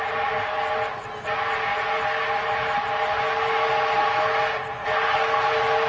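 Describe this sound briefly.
Iowa Interstate QJ 2-10-2 steam locomotive sounding its multi-note whistle in a string of long blasts.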